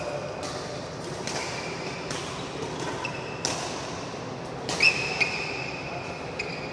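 Sports shoes squeaking and stepping on a badminton court floor in an echoing hall, with several short sharp knocks. The loudest squeak, rising in pitch, comes about four and a half seconds in.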